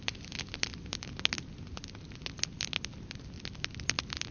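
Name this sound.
campfire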